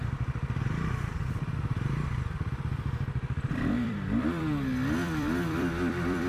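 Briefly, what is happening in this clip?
Single-cylinder 373cc motorcycle engines of a KTM RC 390 and a Bajaj Pulsar NS400Z running steadily at the line.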